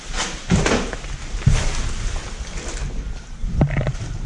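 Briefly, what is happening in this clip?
Irregular thumps, knocks and rustles of a handheld camera being moved about close up, over a low rumble.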